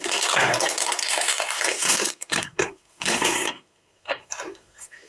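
Plastic packaging crinkling and rustling as a docking station is pulled out of its box: about two seconds of dense crackling, then a couple of shorter rustles and a few light clicks.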